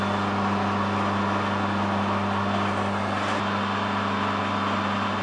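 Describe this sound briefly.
Steady electric hum and whirr of workshop machinery running, a constant low mains-frequency drone with a faint hiss above it.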